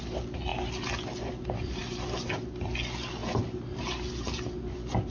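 Hands kneading raw ground beef and sausage meat in a mixing bowl: faint wet squishing and squelching, with a couple of soft knocks.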